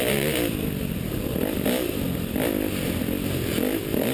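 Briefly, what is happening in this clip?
Off-road dirt bike engine at race pace on a wooded trail, heard close from the rider's helmet. Its note keeps climbing and dropping as the throttle is worked through the turns.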